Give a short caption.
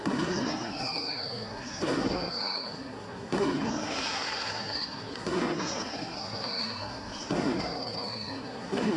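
Fireworks display.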